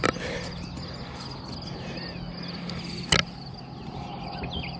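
Crickets chirping in a steady pulsing trill. Two short sharp knocks break in, one just after the start and a louder one about three and a half seconds in.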